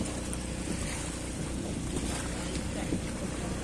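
Steady low drone of a basnig fishing boat's engine, with water washing against the hull and wind on the microphone.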